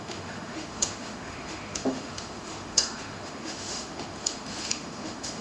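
Eating sounds close to the microphone: chewing and mouth noises broken by sharp crunches or clicks about once a second, from bites of a crunchy fried snack mix.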